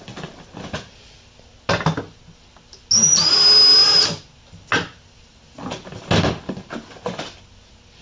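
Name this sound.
drill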